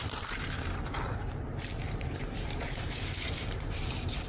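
Paper rustling and crinkling as a model-kit decal sheet and its tissue-paper cover are handled and set down. It is loudest in the first half second, followed by faint scattered rustles and a small tap near the end.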